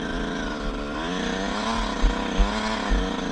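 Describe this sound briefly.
Dirt bike engine heard from the rider's helmet, revving up and falling back again and again as it is ridden over rough ground.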